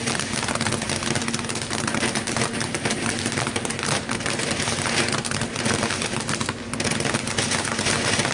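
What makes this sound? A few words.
firework fountain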